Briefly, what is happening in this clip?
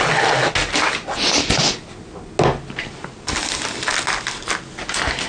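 Plastic packaging crinkling and a cardboard box rustling as a kit's contents are handled and set down.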